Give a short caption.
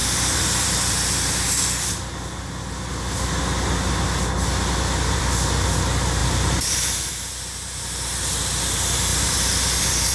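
Compressed-air gravity-feed spray gun hissing as it sprays paint, in long passes.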